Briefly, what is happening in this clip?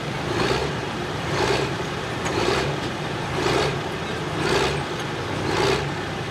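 Turbocharged Farmall diesel tractor running hard under load while pulling the sled.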